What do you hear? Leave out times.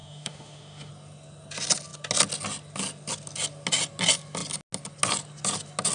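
Metal spoon scraping thick, powdery frost inside a freezer: quick rasping strokes in runs, broken by a couple of short pauses, over a steady low hum.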